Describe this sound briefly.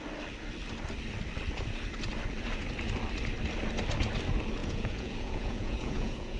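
Mountain bike riding fast over a rocky, rooty dirt trail: tyres crunching on the dirt and the bike rattling and clicking over bumps, with wind buffeting the handlebar-mounted microphone.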